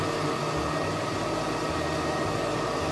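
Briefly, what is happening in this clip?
Countertop blender running steadily at top speed, churning a thick avocado purée for guacamole.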